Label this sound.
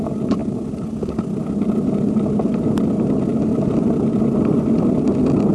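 bicycle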